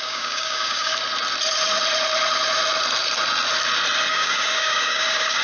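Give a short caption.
Bolex magnetic striping machine running Super 8 film through its rollers and onto the take-up reel: a steady mechanical whir with a constant whine.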